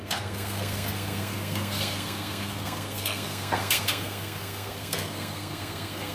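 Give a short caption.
FXP-99 grapefruit peeling machine running: a steady motor hum under repeated clicks and knocks as its knife arms cycle against the spinning fruit.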